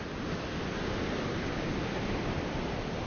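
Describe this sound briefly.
Surf breaking on a sandy beach.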